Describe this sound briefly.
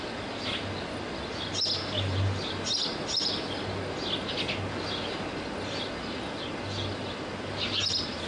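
Small birds chirping: many short, high calls, often in quick runs of two to four, scattered irregularly over a steady outdoor background.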